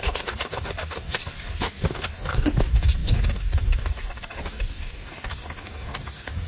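Irregular light clicks and clinks of metal battery connector cables and terminal hardware being handled and fitted onto the posts of golf cart batteries, with a low rumble through the middle.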